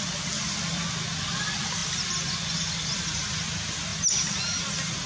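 Outdoor ambience: a steady low hum under a light hiss, with faint high chirps and one short, sharp, rising high chirp a little over two thirds of the way through.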